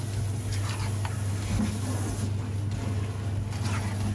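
A silicone spatula stirring thick risotto with grated parmesan in a pot, with soft scraping and one light knock against the pot about two seconds in, over a steady low mechanical hum.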